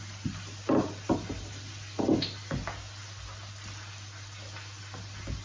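A handful of short knocks and taps from kitchen work with utensils on a counter. Two louder knocks come about a half and two seconds in. A steady low hum runs underneath.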